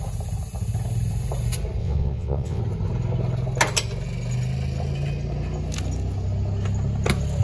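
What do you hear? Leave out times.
Kubota M8540 tractor's diesel engine starting.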